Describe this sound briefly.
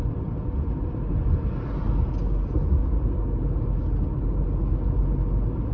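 Road noise inside a moving car: a steady low rumble of tyres and engine, with a few oncoming cars swishing past now and then.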